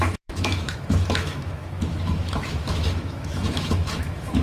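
Wooden spoon stirring sliced raw potatoes in water in a stainless steel rice-cooker pot: irregular knocks and scrapes of spoon and potato slices against the metal, with a little water sloshing.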